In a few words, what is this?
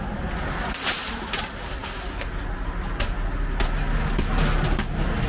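knocking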